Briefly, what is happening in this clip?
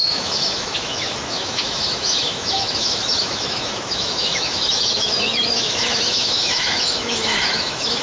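Nature ambience of small creatures chirping and trilling high up.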